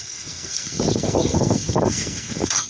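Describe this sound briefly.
Metal spatula scraping and clanking against a steel wok while noodles and bean sprouts are stir-fried, with several sharp clinks, over a steady high hiss.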